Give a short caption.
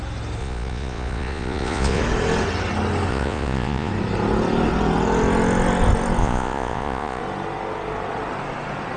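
Road traffic.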